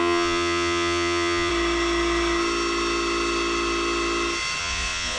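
CNC milling cutter cutting 4140 steel: a steady whine of several fixed pitches from the spindle and cutter. The deeper tones stop about four and a half seconds in while the higher whine goes on.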